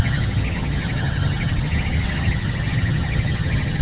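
Wind buffeting the microphone, a low steady rumble over a constant outdoor hiss, with no distinct events.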